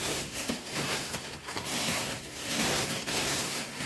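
Plastic packaging rustling and crinkling as it is handled, in several uneven swells.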